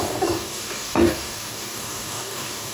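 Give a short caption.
Potato cubes sizzling as they deep-fry in hot ghee in a kadhai, a steady hiss.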